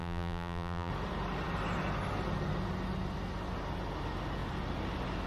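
A vehicle engine running at a steady idle, a low even hum, with the noise of street traffic swelling briefly about one and a half seconds in.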